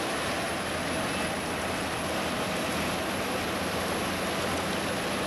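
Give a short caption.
The 850 hp Albach Diamant 2000 wood chipper running under load as it chips logs fed in by its crane: a loud, steady machine noise with a constant high whine over it.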